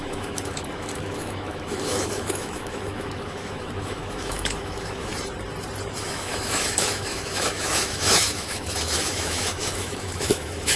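A quilted handbag being handled at its zip: scattered scrapes and small clicks, with a run of louder rustling strokes about two-thirds of the way through and a couple of sharp clicks near the end, over a low steady hum.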